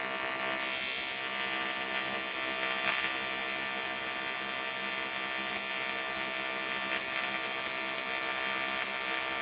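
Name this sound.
TIG welder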